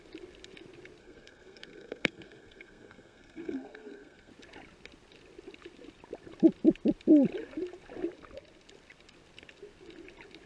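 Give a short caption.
Muffled underwater sound over a coral reef: a steady low watery hum with scattered faint clicks.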